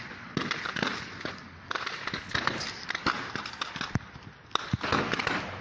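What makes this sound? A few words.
gunfire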